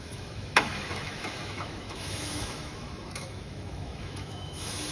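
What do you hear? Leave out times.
Small metal clicks and clinks as screws are loosened and taken off a stainless-steel motor mounting bracket.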